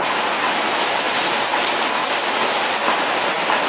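Steady rushing hiss of outdoor background noise in a leafy forest, with no distinct events; it grows slightly brighter through the middle.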